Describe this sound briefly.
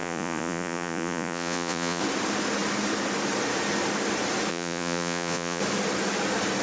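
AJL belt-type optical colour sorter running while sorting black beans: a steady machine hum under a loud, even rushing hiss.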